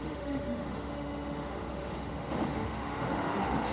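Passenger train running, heard from inside the carriage: a steady rumble of wheels on rails with a faint hum. About two and a half seconds in it grows louder as the train crosses a bridge over a road.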